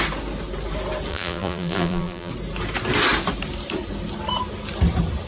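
Supermarket background noise: a steady low hum with scattered clicks, knocks and clatter, and the phone rubbing and knocking against the trolley handle as it is held.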